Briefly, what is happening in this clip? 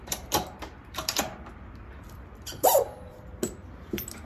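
Hand-lever press and die squeaking and clicking in quick short bursts as a pure copper coin ring is forced through to shape it into a cylinder.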